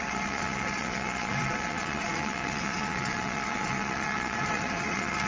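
Case IH 1056 XL tractor's six-cylinder diesel engine running steadily, heard from inside the cab while pulling a harrow. It is an unbroken drone with a constant whine over it.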